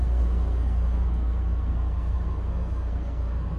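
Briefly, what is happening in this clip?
Inside a Bombardier Comet IIM commuter rail coach: a steady low rumble with creaks and a few clicks from the car body.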